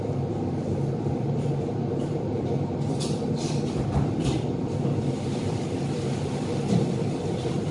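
A steady low mechanical hum, with a few brief light clatters and rustles: three around the middle and one, the loudest, a couple of seconds before the end.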